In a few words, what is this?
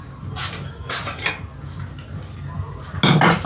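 screwdriver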